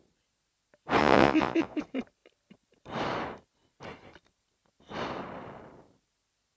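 Breathing through an MBU-12 pilot's oxygen mask. A loud rushing breath with rattling clicks comes about a second in, followed by three shorter breaths, the last one trailing off.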